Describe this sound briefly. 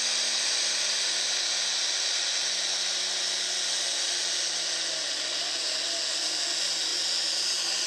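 Light pro stock pulling tractor's turbocharged diesel engine running flat out under the load of a pulling sled, loud and steady with a high turbo whistle.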